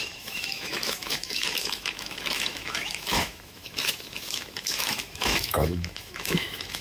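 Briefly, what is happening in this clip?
A clear plastic polybag around a shirt crinkling and rustling as hands handle and open it.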